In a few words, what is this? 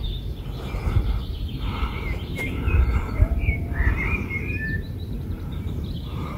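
breathing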